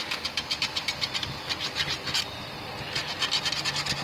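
Hand file scraping lightly across the edge of a hole in a cast-iron Chevy 3.1 V6 engine block deck, deburring it. It goes as a quick run of short scratches, a brief pause just past halfway, then another run.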